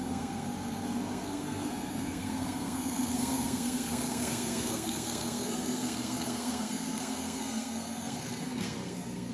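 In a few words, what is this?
kart engine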